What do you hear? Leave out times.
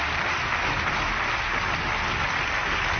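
A large studio audience applauding: dense, steady clapping that does not let up.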